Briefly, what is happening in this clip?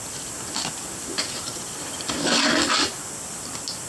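Paper and cardboard packaging cards handled by hand.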